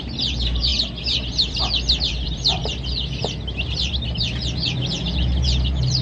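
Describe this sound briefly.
A brood of baby chicks peeping all together, a dense, unbroken mass of short high chirps overlapping one another.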